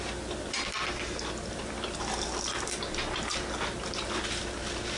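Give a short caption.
People chewing and biting food, with scattered small clicks and taps.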